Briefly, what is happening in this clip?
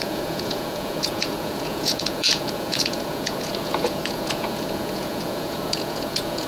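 Lock picks and a tension wrench being worked in a hand-held lock: scattered small metallic clicks and scratches at irregular intervals.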